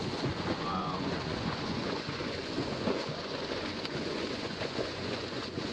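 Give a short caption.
Steady rushing of sea water and wind on the microphone.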